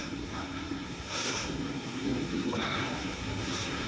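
Steady rain falling, with a low rumble underneath and a few short breathy puffs close to the microphone, about one and a half seconds in, near three seconds and near the end.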